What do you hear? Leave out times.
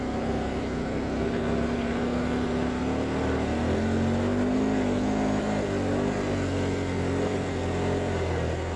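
ATV engine running at trail-riding speed, its pitch shifting with the throttle.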